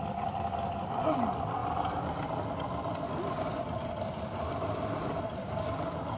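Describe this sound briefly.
Radio-controlled offroad car running, its electric motor and gears giving a steady whine over rough running noise.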